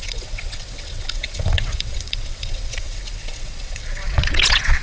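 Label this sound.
water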